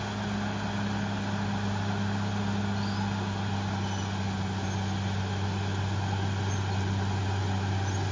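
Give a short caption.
Caterpillar D6R XL bulldozer's diesel engine running as it pushes a blade-load of soil.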